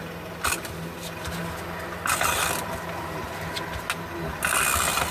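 Glue tape runner drawn along kraft card, then paper pressed down by hand: quiet handling noise with a few light clicks and two short swishes, one near the middle and one near the end.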